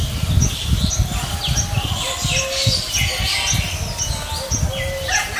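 Small birds chirping and calling: a short high chirp repeated about twice a second, mixed with quick falling whistled notes, over a low rumbling background noise.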